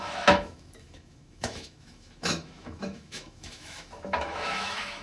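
A steel bowl gouge and a wooden bowl being handled at a stopped lathe: a series of short knocks and clinks, then a longer scrape about four and a half seconds in.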